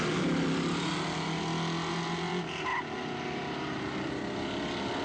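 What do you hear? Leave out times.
Two street cars launching off a drag strip start line.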